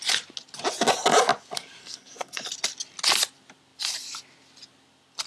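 A small square of paper being folded and creased by hand, rustling and crinkling in irregular bursts, loudest about a second in and again about three seconds in.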